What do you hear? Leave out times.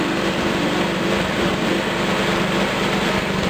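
Foam and fabric shredding machine running steadily while shredding foam, a constant machine hum.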